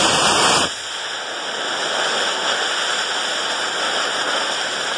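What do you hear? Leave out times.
Estes D12-5 black-powder model rocket motor static firing.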